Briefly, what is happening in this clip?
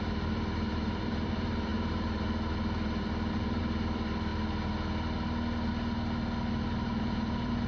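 Corvair air-cooled flat-six engine and propeller of a Pietenpol Air Camper running at a steady cruise setting in flight, a constant drone with no change in pitch.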